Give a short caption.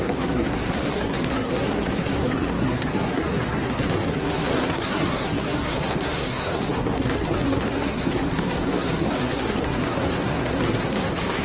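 Steady rush of wind on the microphone of a moving Tufan Istiqlal 250 motorcycle, with its engine running underneath.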